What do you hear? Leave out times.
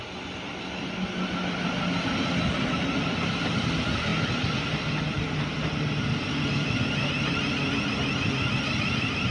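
Thameslink Class 700 electric multiple unit running into the station and slowing down.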